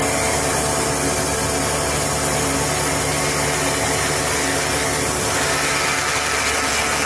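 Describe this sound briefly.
CNC knee mill cutting gummy aluminium with an end mill, the spindle humming steadily under a strong hiss of compressed air blown at the cut.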